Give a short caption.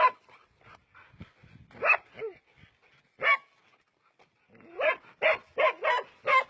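Dog barking at a cobra.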